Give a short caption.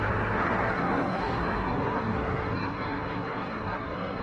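A Boeing 767-300ER's twin turbofan engines running at low thrust as it taxis: a steady jet rumble with a thin, steady high whine.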